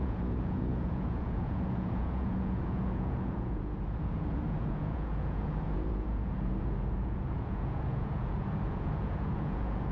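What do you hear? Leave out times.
BMW R1250 GSA's boxer-twin engine and exhaust running at steady motorway speed inside a road tunnel, the throttle rolled on and off so the exhaust note swells and eases, echoing off the tunnel walls. A steady rush of wind and road noise lies under it.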